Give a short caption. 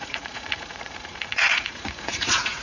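A wooden spatula stirring thick, ghee-glazed semolina (rava kesari) in a pan.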